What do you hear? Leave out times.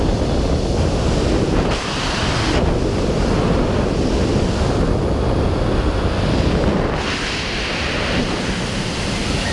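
Wind rushing over a helmet-mounted camera's microphone in wingsuit freefall.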